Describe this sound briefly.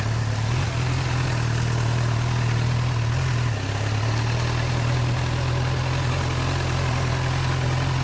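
A vehicle's engine running steadily at a low hum while it drives along a dirt forest track, its pitch shifting briefly a few times.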